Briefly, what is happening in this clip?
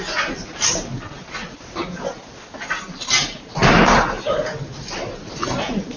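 Room noise in a hall between speeches.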